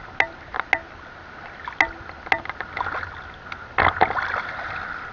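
Shallow sea water sloshing and lapping around a camera held at the surface, with four sharp clicks in two quick pairs, then a splash about three and a half seconds in.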